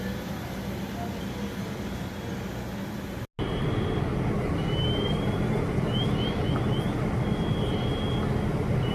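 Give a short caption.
Fire truck engines running steadily.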